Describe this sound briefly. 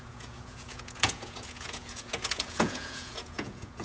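Scattered clicks, taps and light knocks of a car's wiring harness and nearby engine-bay parts being handled and pushed aside by gloved hands, over a low steady hum.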